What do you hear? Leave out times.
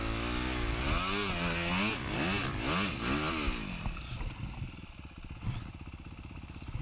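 Dirt bike engine heard close up from the rider's seat, revving up and falling back over and over as the bike accelerates and shifts across the track.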